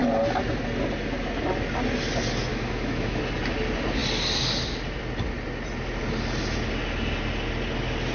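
Steam locomotive running: a steady low rumble with short bursts of steam hiss about two and a half seconds in, about four and a half seconds in and near the end.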